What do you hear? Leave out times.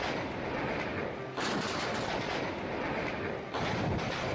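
Close lightning strike.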